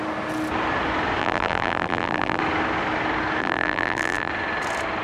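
Boeing 747 freighter's jet engines running as it taxis: a steady rush with a high whine that grows stronger about three and a half seconds in, mixed with motorway traffic noise.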